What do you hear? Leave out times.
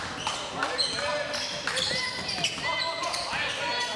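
Basketball game in a gymnasium: a ball dribbling and bouncing on the hardwood court among spectators' voices and shouts.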